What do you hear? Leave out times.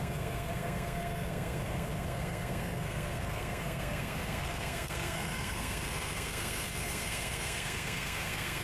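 New Holland combine harvester's engine and machinery running steadily: a low drone with a rushing noise above it.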